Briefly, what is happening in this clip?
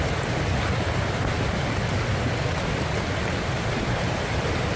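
Steady rain falling, with scattered drops tapping on nearby surfaces.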